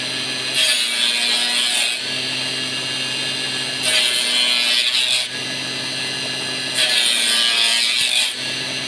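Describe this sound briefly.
Electric motor of a homemade wood-turning (bubut) machine running steadily, as wooden sticks for flag handles are fed one after another through its cutter.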